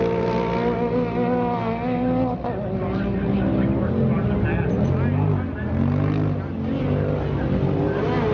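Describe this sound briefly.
Several side-by-side UTV racing engines revving as the cars race over the jumps, their pitch climbing and falling with the throttle.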